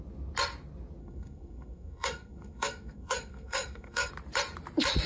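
A finger clicking the pull-ring of a small tin can, about nine sharp clicks, the first two widely spaced and the rest coming about twice a second.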